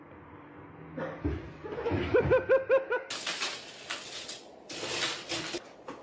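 A person laughing in quick, loud bursts, then two harsh rattling rushes, each under a second, as wood-pellet cat litter is scooped and stirred in a plastic litter tray.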